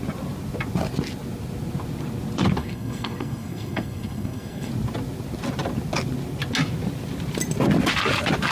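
Scattered faint clicks and knocks from handling a Manco Dingo go-kart, with a sharp click about six and a half seconds in. Near the end comes a rough rasping burst as a hand works at the kart's small engine.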